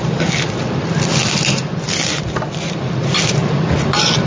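Crisp krupuk crackers being bitten and chewed: about five short crunches spread through a few seconds.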